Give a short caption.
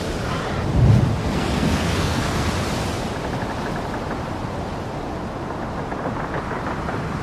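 Ship in a storm at sea: continuous wind and sea noise.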